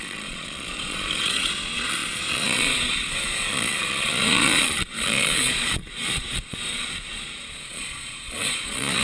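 Yamaha WR250 dirt bike engine under way on a dirt trail, revving up and easing off as the rider works the throttle. The pitch climbs in rising swells about two and a half seconds in and again near the end.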